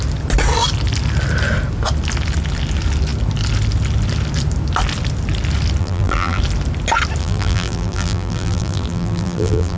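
A fork stirring and lifting saucy instant noodles in an aluminium pot: wet squelching and slapping of the noodles, broken by several sharp clinks of the fork against the metal pot, the loudest a little past the middle.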